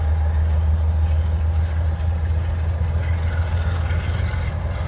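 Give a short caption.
Freight train passing at speed: a steady, deep rumble of diesel locomotives in distributed power, with faint steady tones above it, mixed with empty grain hopper cars rolling on the rails.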